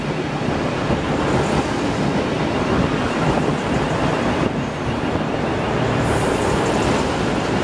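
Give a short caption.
Two coupled V/Line VLocity diesel multiple units running slowly past close by: a continuous rumble of wheels and underfloor diesel engines.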